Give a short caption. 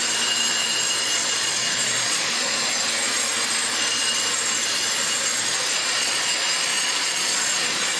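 A handheld angle grinder with a dust-shroud vacuum hose grinds steadily across a concrete floor, taking the cured Bondo body filler in a hairline shrinkage crack down flush.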